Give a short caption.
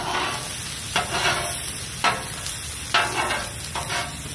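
Peppers and onions sizzling steadily on a Blackstone flat-top griddle.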